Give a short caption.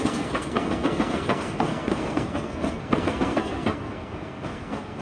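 SNCB Siemens Desiro electric multiple unit running through the station pointwork, its wheels clattering rapidly over rail joints and switches.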